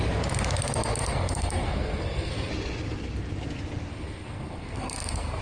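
Hand ratchet clicking while 10 mm bolts on an LT4 supercharger are loosened: a quick run of clicks in the first two seconds and another short run a little past five seconds in. A steady low hum underneath cuts out near the end.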